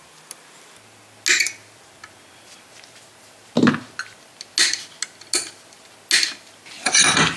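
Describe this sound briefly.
Small steel parts of a Remington .22 pump-action rifle's trigger group clicking and clinking as they are handled and fitted together.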